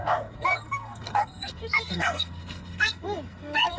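A white dog's rapid, high-pitched yipping barks, about two or three a second, each call bending up and down in pitch. The voice sounds cracked and odd, what the owners call a voice defect: "his voice is broken."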